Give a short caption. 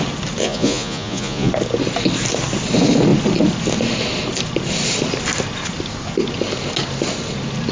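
Close-up chewing of a bite of dinner roll: soft, wet mouth sounds with a few sharp clicks scattered through.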